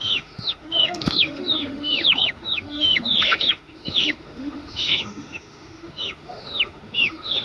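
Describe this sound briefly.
Domestic chickens calling.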